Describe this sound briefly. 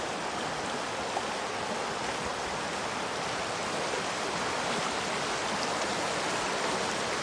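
Shallow rocky river rushing over stones in small rapids.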